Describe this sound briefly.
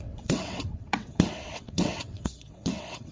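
Handling noise of hands working on wiring at close range: irregular small clicks, taps and rustles of cable and plastic insulation.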